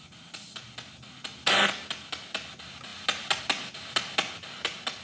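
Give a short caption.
SB7 spirit box sweeping through radio frequencies.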